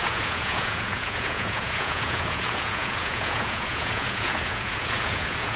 Norrmalm, Stockholm, Suecia - Maskrosbollen fontän
So de l'aigua a la font.
Sound of the water in the fountain.
Sonido de agua en la fuente.